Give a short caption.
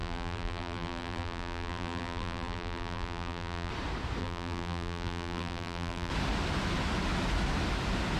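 Stevens Creek rushing down a rocky cascade.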